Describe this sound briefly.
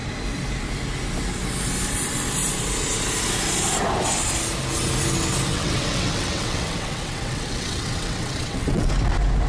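Car cabin noise while driving slowly: a steady low engine hum with road hiss.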